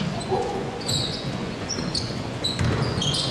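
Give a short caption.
Basketball game play: the ball bouncing on the court with many short, high-pitched sneaker squeaks throughout.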